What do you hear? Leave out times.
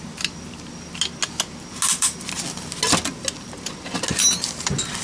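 Scattered light metallic clicks and clinks from a band-type piston ring compressor being handled and shifted around an oiled piston.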